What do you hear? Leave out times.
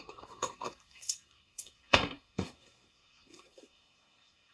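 Light clicks and taps of a spice jar with a green plastic cap being handled.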